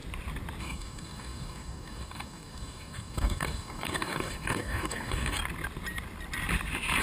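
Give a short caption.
Handling sounds from unhooking a trout in a landing net.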